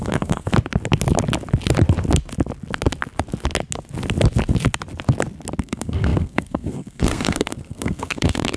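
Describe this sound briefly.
Clear plastic bags fitted over the microphones being rustled and crinkled by hand: a dense, irregular crackling with a heavy low rumble where the plastic rubs against the microphones.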